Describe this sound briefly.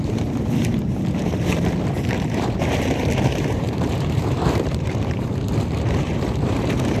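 Plastic bag crinkling and rustling with many small irregular crackles as it is handled and bunched up.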